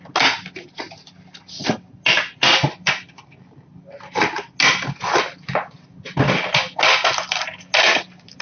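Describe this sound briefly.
Hockey card tins and their packaging being handled: an irregular run of clacks, knocks and short rustles as metal tins are set down and unwrapped.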